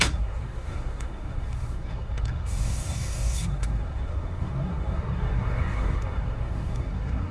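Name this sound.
electric screwdriver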